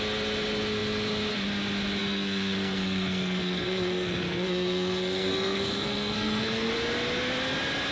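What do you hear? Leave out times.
Motorcycle engine heard from on board at track speed, its revs dropping and climbing again several times through the corners, under a steady rush of wind noise.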